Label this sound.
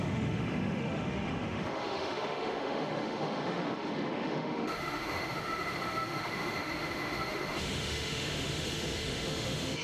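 jet engine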